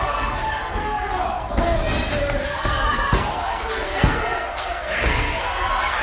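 Thuds on a wrestling ring's mat, a few of them sharp and loud, as bodies hit the canvas during a pin attempt. Shouting voices rise and fall around them.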